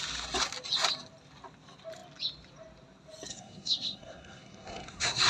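Hands and a small trowel working potting soil into a pot around a transplanted rose: rustling and scraping in two bursts, one at the start and one about four and a half seconds in. Faint short bird calls repeat in the background.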